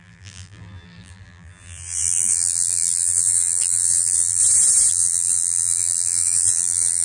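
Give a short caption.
Backpacking gas-canister stove.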